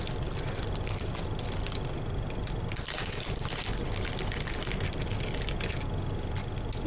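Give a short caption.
Clear plastic cellophane packets crinkling and rustling as they are handled, with light clicks of small wooden veneer embellishments being tipped out and sorted.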